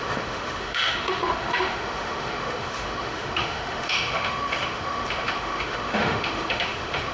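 Irregular sharp metallic clicks and taps of a screwdriver-type driver on the filter bolts of an Aisin 09D automatic transmission, pan removed, as the filter is unscrewed. The loudest clicks come in a quick cluster about a second in.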